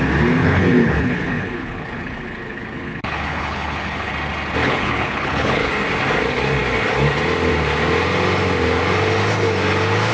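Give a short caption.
Diesel engine of a GAZ Gazelle minibus, a Cummins ISF2.8 four-cylinder turbodiesel, revved up and back down to idle again and again. It runs smoothly and sounds healthy.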